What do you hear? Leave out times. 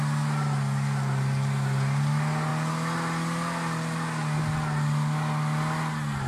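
Small trials car's engine held at high revs, rising and falling in pitch several times as the stuck car spins its rear wheels on the rocky climb.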